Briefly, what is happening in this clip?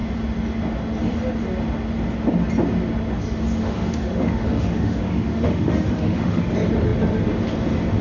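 JR Kyushu YC1 series hybrid diesel-electric railcar picking up speed out of a station, heard from inside the cab area. There is a steady hum over the running rumble.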